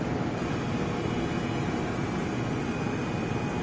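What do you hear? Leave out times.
Steady drone of HDPE plastic-film machinery running: a blown-film extrusion line and a film printing press, with a few steady hum tones over an even mechanical noise.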